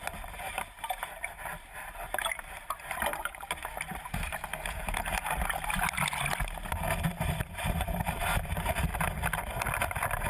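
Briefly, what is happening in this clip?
Muffled water sloshing and splashing against an action camera at the river's surface, with frequent knocks and bumps from handling.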